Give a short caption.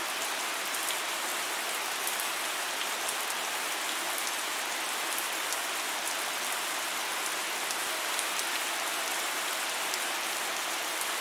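Steady rain falling: a dense, even hiss scattered with small drop ticks.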